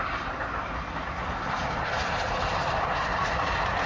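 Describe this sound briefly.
Steam locomotive LNER Peppercorn A1 60163 Tornado and its train coasting downhill, not working steam. The rolling noise grows steadily louder as it approaches.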